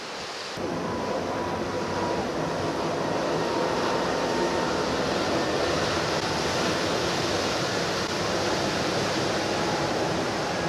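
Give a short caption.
Ocean surf and wind.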